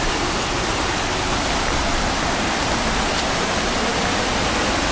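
Steady rushing of flowing water from a stream or waterfall below the path, an even hiss without change.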